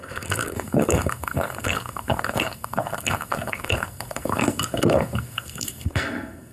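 Close-miked gulping of a drink from a glass mug: repeated swallows about every two-thirds of a second, each with wet mouth and throat clicks, stopping about five and a half seconds in.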